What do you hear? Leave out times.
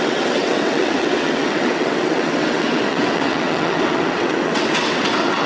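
R46 subway train pulling out of the station.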